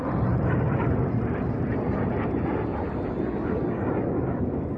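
BAE Hawk T1 jets with Rolls-Royce Turbomeca Adour turbofans flying past: loud, steady jet engine noise that swells just after the start and holds.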